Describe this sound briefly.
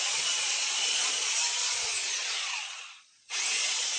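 Black & Decker PS7525 electric pole saw cutting through a thick, dense bird cherry trunk: four long runs of motor whine and chain noise, the pitch sagging under load and rising again just before each release, with three short pauses between runs.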